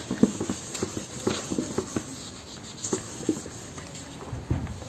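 Whiteboard duster rubbed back and forth across a whiteboard, wiping off marker writing in a series of short, faint brushing strokes, with a dull knock near the end.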